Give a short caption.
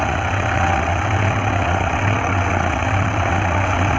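Sonalika tractor's diesel engine running under load as the tractor works in deep paddy mud.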